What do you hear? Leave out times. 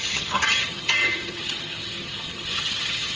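Sliced onions and chopped tomatoes sizzling faintly in oil in a kadai while a spatula stirs them.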